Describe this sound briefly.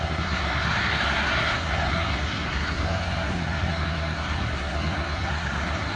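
Heavy diesel truck engine idling steadily.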